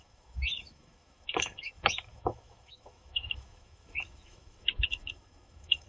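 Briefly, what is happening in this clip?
Small songbirds giving short, scattered chirps, mixed with sharp taps from a house finch pecking seed off a wooden platform feeder.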